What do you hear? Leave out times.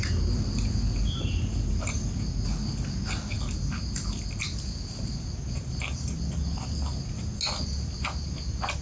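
Close-up chewing and biting of a person eating a mouthful of rice with bamboo-shoot vegetables, with scattered sharp clicks as the metal spoon taps the glass bowl now and then.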